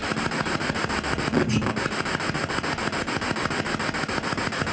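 Ghost-hunting spirit box sweeping through radio stations: a loud hiss of radio static chopped into fast, even pulses, about ten a second.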